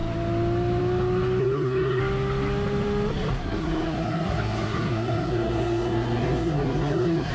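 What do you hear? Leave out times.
Built single-turbo 2JZ-GTE straight-six of a Mk4 Toyota Supra at full power, heard from inside the cabin. It pulls hard through the upper gears.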